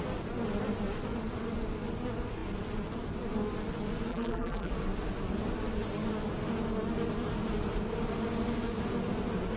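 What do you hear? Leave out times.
Many honeybees buzzing as they fly in and out of a hive entrance: a steady, slightly wavering hum.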